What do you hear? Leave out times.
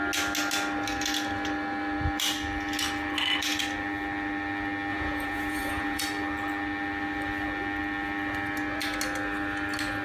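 Plastic Lego Duplo bricks and pieces clicking and clacking on a tiled floor as they are handled and pressed together, in irregular sharp clicks, over a steady hum.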